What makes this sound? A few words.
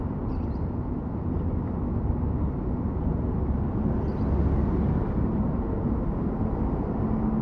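engine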